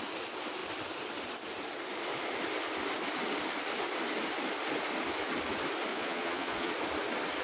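Mountain waterfall stream rushing and splashing over boulders, a steady rush of water that grows a little louder about one and a half seconds in.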